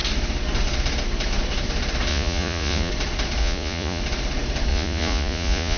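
Steady low hum under an even hiss, with a few faint ticks: background noise with no program sound playing.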